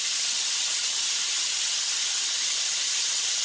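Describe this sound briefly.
Hawkins Classic aluminium pressure cooker coming up to pressure: a few faint sputters.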